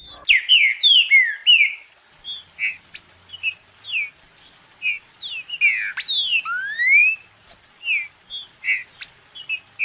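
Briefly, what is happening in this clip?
Green-winged saltator (trinca-ferro) singing.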